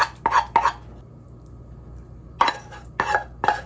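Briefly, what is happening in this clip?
A utensil knocking and scraping against a stainless steel pot as taco rice meat sauce is scooped out onto a plate.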